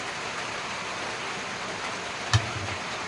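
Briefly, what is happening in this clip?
A steady, even rushing noise throughout, with a few single sharp clicks from eating by hand.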